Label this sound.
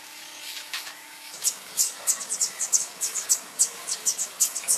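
band saw, sparrow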